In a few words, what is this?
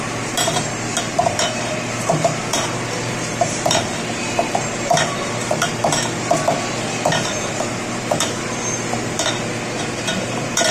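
frying food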